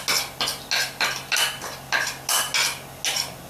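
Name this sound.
spoon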